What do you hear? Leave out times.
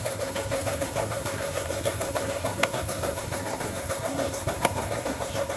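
5/8-scale Wood Brothers steam traction engine running steadily while under way.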